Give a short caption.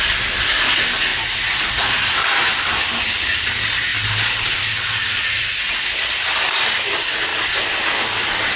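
Two battery-powered Plarail toy trains running on plastic track: a steady high whir of their small motors and wheels.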